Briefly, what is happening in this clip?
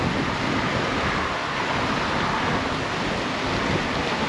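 Steady rushing of wind and choppy sea water, with wind buffeting the microphone.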